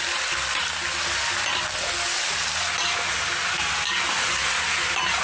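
Chicken pieces sizzling in hot oil in a large iron wok, being frying dry of their moisture, while a metal spatula stirs them, scraping and clicking sharply against the wok now and then.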